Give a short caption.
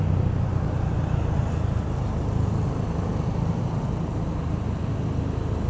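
Steady low drone of a motorcycle engine and road noise, heard from the rider's own seat while riding in traffic.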